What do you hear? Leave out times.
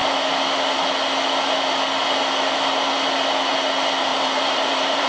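Hot air rework gun blowing a steady rush of air with a low fan hum, set to 300 °C to melt the solder under a SIM card reader on a phone motherboard.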